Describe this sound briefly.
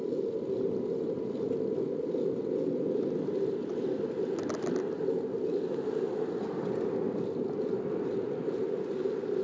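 Steady riding noise of a bicycle rolling along a smooth asphalt bike path beside a city road.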